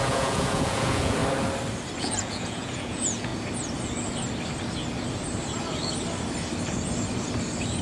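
Street ambience: a vehicle passing with a rumble that drops away about one and a half seconds in, followed by birds chirping over a steady outdoor hiss.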